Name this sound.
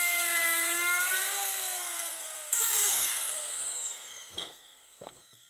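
wood router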